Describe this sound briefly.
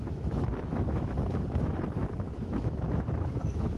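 Train running across a riveted steel truss bridge, heard from on board.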